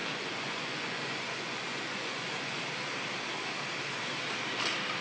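Glassworking bench torch burning with a steady hiss of its flame, with two short sharp clicks near the end.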